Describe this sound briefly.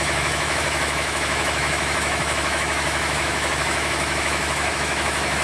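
Band sawmill running steadily: the drive motor's even hum under the hiss of the band blade sawing a trembesi (rain tree) slab.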